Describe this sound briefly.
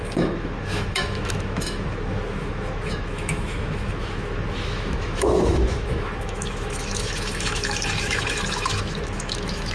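Water from the irrigation pump's hose running into a stainless steel bowl.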